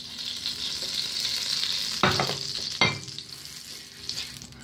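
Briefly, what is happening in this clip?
Loud sizzling on a hot electric stove.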